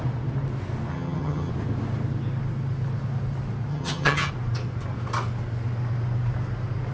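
Roadside traffic: a steady low engine hum from vehicles on the street. A quick run of sharp clicks and clatter comes about four seconds in and lasts about a second.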